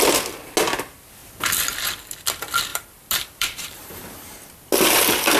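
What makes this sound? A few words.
crushed ice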